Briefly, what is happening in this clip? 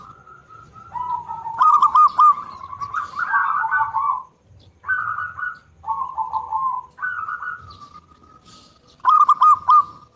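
Zebra dove (perkutut) cooing loudly.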